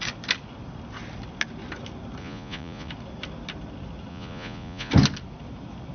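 Scattered light clicks and taps from handling the plastic louvered dryer vent cover and a cordless drill at the wall, with one louder short thump about five seconds in.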